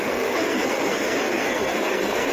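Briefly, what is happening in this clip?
Steady rush of flowing river water churning into the creek, with a few sharp clicks now and then.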